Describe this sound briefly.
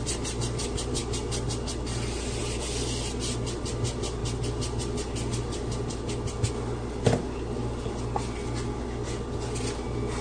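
Tissue and gloved fingers rubbing charcoal across drawing paper to blend it, in stretches of quick scratchy strokes over a steady low hum, with a few small knocks.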